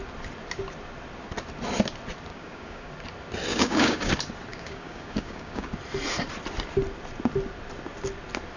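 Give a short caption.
A cardboard shipping box being opened by hand: packing tape cut and torn, cardboard and wrapping scraping and rustling, with scattered clicks.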